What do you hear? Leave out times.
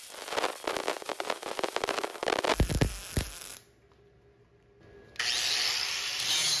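MIG welding crackle as the drain fitting is welded into the steel pan: one short run.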